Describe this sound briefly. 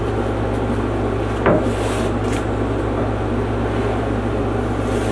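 Wooden boards knocking as a sign blank held with double-sided tape is pried up off a CNC spoil board.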